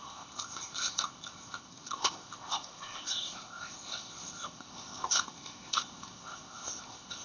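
Chewing of instant fried noodles and fried fish: soft, wet mouth clicks and smacks with a few sharper bites, the loudest about two and five seconds in.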